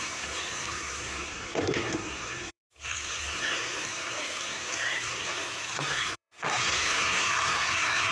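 Chicken feet simmering in sauce in a wok: a steady bubbling hiss with small pops, louder in the last few seconds. A sharp knock comes about one and a half seconds in, and the sound cuts out briefly twice.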